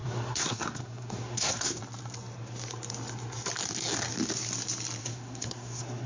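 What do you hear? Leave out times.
Plastic shrink wrap being torn open and peeled off a cardboard DVD box set: crinkling, tearing rustles in several short bursts.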